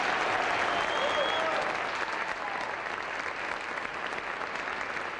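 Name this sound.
audience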